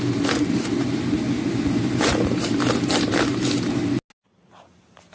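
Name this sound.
garlic chopper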